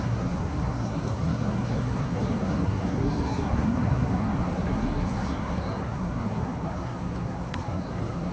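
Footsteps of someone walking outdoors, with small birds chirping faintly in the background. A single sharp click comes near the end.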